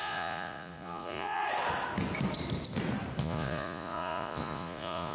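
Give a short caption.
Indoor football match in a sports hall.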